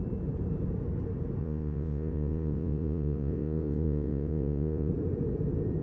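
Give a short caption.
Steady low rumble of an airliner cabin in flight: engine and airflow noise heard from inside the passenger cabin.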